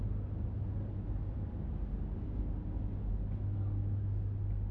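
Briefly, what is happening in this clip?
Steady low rumble of road traffic crossing the bridge deck overhead.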